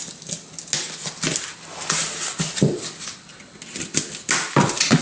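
Stiff corrugated cardboard being handled and pulled out of a cardboard mailer: irregular scraping, rubbing and sharp tapping clicks as the pieces knock and slide against each other.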